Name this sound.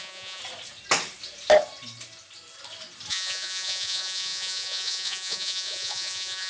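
dishwashing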